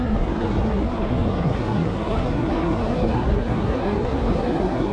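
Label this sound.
wind and surf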